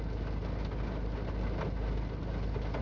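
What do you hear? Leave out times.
EA189 1.5 TDI four-cylinder diesel engine idling steadily, heard from inside the car's cabin.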